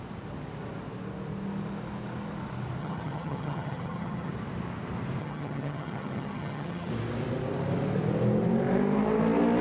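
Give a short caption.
Busy city street traffic: a steady run of passing vehicles with occasional horn toots.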